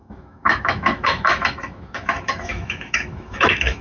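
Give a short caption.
1971 Moto Guzzi Ambassador gearbox being shifted through its gears by hand on the bench, with its shaft turned.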